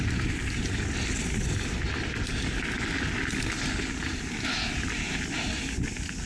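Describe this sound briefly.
Mountain bike rolling fast down a dirt trail: steady tyre noise over packed dirt with wind rushing over the camera microphone, and occasional sharp knocks from the bike over bumps.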